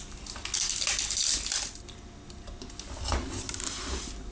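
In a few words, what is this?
candy wrapper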